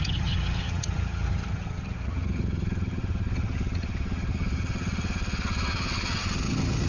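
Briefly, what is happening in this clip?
Yamaha Cygnus scooter's single-cylinder engine running under way.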